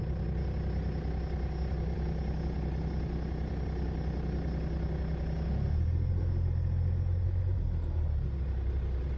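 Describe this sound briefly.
A vehicle engine runs slowly throughout.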